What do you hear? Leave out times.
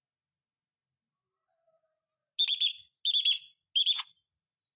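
Hill myna calling.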